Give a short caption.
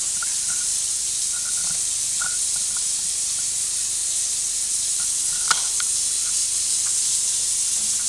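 Bath tap running steadily into a bathtub, a constant hiss of pouring water, with a couple of short knocks.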